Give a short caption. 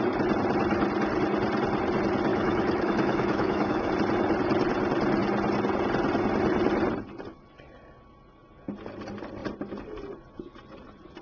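Sewing machine running steadily at constant speed, stitching during free-motion quilting.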